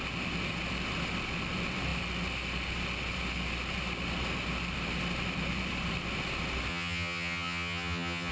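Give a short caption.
Cessna 172's piston engine and propeller running steadily on final approach, with air rushing past the camera mounted outside the fuselage. The sound holds steady throughout.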